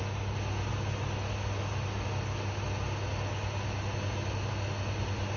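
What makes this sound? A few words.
machine hum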